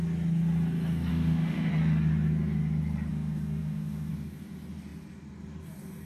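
A steady low droning hum that drops away suddenly about four and a half seconds in, leaving it much quieter.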